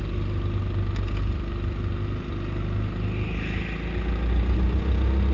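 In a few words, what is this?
go-kart engine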